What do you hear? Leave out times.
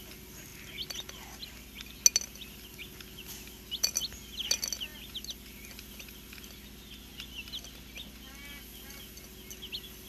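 A flock of young chicks peeping continuously, many short high cheeps overlapping.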